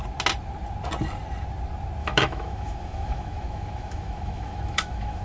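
Several sharp clicks, spaced irregularly, over a steady low electrical hum and a faint steady tone.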